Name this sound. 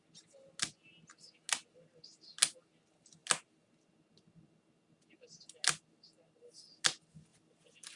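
card holder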